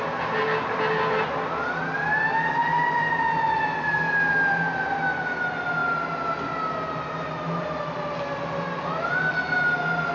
Soundscapes > Urban
An emergency vehicle comes from the distance and passes by with siren and honking. A bit later another one comes by as well.
urban, emergency, firetruck, siren, city, street, field-recording, ambulance, traffic, ambience